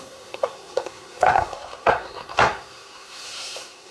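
A glass baking dish on a wooden serving board being set down on a table: three loud knocks of wood and glass, with a few lighter clicks before them, then a short soft sliding rub as the board is pushed into place.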